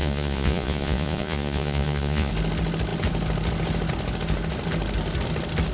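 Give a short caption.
Supercharged racing-boat engine running steadily at idle.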